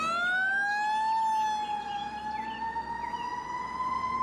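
Fire engine siren wailing, its pitch climbing over the first second and a half, dipping slightly, then climbing again.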